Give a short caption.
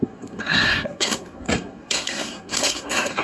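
Tableware clinking and clattering.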